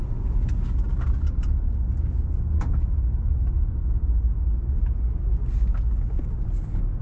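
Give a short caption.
Steady low rumble of a car driving slowly, heard from inside the cabin, with a few faint knocks and clicks.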